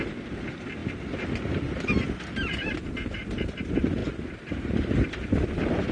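Egyptian geese honking, a run of short repeated calls in the middle, over the low steady running of an open game-drive vehicle on a dirt track.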